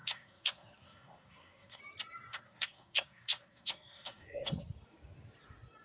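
Pigeons pecking at a clay bowl: about a dozen short, sharp ticks, roughly three a second, with a duller thump about four seconds in.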